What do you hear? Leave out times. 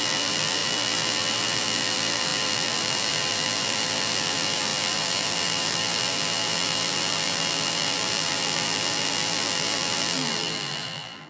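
Countertop blender running steadily, emulsifying a warm mix of melted beeswax, oils and aloe juice into lotion.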